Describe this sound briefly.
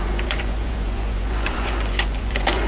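Computer keyboard keystrokes, a scattered run of a dozen or so short clicks at an irregular pace, over a steady low hum.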